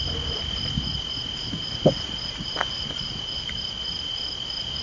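Crickets chirring steadily in a high, even trill, with a single soft knock about two seconds in.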